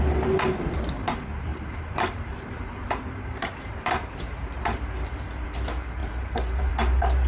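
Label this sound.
slime stirring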